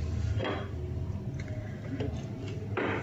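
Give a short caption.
Spatula stirring a thick gravy in a metal pan.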